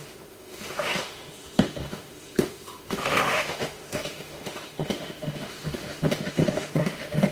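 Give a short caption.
A spoon stirring thick cornbread batter in a plastic mixing bowl.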